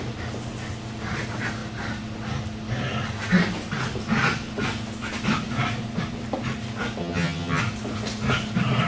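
Dog panting hard during tug play, in quick regular breaths about two to three a second, over a steady low hum.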